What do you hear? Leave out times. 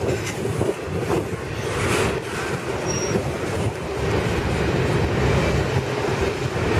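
Double-stack intermodal freight well cars rolling past: a steady rumble of steel wheels on rail with clacking over the rail joints and a few faint, brief high wheel squeaks.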